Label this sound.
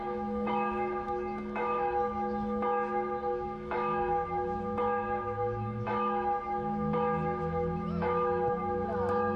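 bell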